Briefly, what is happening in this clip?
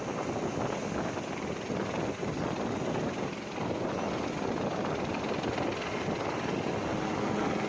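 Navy helicopter flying past.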